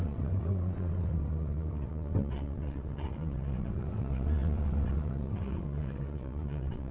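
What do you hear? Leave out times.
Alexander Dennis Enviro300 bus's diesel engine heard from inside the passenger saloon, running with a steady low hum and its pitch rising and falling several times.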